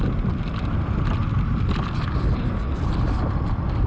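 Wind buffeting the microphone of a camera on a moving bicycle: a heavy, steady rumble of wind and riding noise.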